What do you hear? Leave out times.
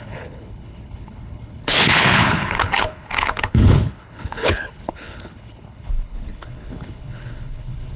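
Two short shouted barks to stop a charging coyote.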